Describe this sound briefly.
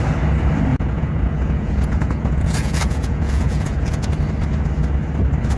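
Steady low hum of data-center rack cooling and equipment fans, with a few light clicks and knocks as a supervisor module is handled and slid into a Cisco 4507 switch chassis.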